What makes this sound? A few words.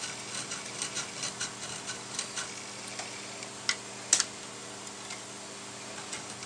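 needle file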